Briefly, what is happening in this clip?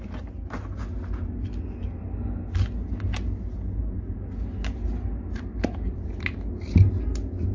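Hands unpacking a snap-off utility knife: the plastic blister packaging crackles and rustles in a few longer bursts, with scattered clicks and taps of the knife and plastic blade case being handled.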